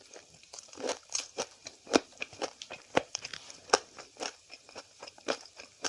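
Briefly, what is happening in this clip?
A person chewing and biting food close to the microphone, with many sharp, irregular crunchy clicks of eating by mouth.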